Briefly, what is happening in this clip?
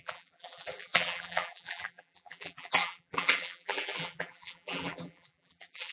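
Plastic shrink wrap crinkling and tearing as a sealed hockey card box is unwrapped by hand.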